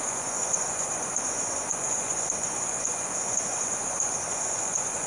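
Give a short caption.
Evening chorus of insects and frogs: a steady, high-pitched insect trill over a softer, lower chorus.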